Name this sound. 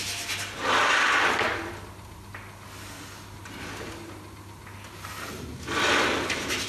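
chalk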